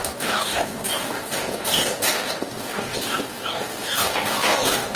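Puppies at play, giving short, high, sliding whines and yips. Their claws click and scuffle on the hard floor.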